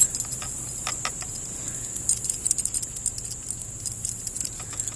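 Scattered light metallic clicks and jingling from a flintlock rifle's lock being handled and shaken to work priming powder down the touch hole into the barrel, with the small touch-hole pick hanging on its chain rattling against the lock.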